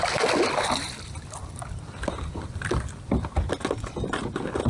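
A hooked bass splashing at the surface as it is brought to the boat, in the first second. Then a scattered series of sharp knocks and clicks as the fish and tackle are handled on the boat's deck.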